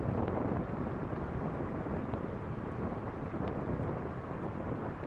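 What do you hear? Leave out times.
Wind rushing and buffeting over the microphone of a roof-mounted camera on a moving car, with road noise underneath.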